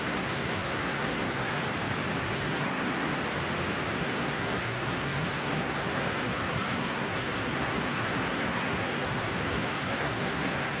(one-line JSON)
{"title": "W 49th St, New York, NY, USA - Waterfall Tunnel, NYC", "date": "2022-08-23 16:30:00", "description": "Sounds from the Mini Plexiglass Waterfall Tunnel in Midtown.", "latitude": "40.76", "longitude": "-73.98", "altitude": "19", "timezone": "America/New_York"}